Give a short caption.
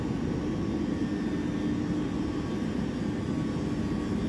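Z 50000 (Francilien) electric multiple unit standing at an underground platform, its onboard equipment giving a steady whooshing hum with a held low tone, slowly growing a little quieter.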